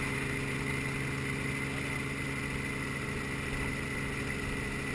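Light helicopter in flight heard from inside the cabin: a steady engine and rotor drone with a steady high whine over it.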